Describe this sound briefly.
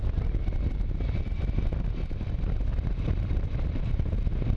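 Motorcycle on the move: wind rushing over the microphone with the engine running underneath, steady and loud, with a faint high whine that drifts slowly in pitch.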